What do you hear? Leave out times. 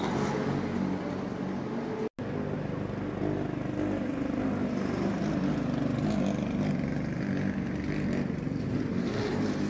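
Stock car racing engines running in the pit lane, several at once. Their pitch keeps rising and falling as cars rev and drive past.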